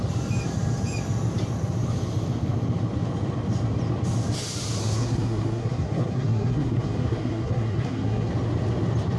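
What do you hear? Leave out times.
Passenger train at a station platform: coaches rolling slowly and a KAI CC206 diesel-electric locomotive running, a steady rumble with several brief high-pitched bursts.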